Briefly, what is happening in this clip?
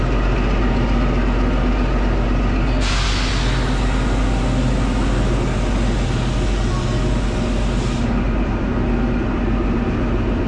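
Steady low drone of an idling diesel engine beside a train.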